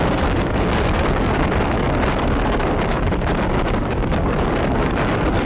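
Steady wind and road noise from a car travelling at highway speed, with wind buffeting the microphone.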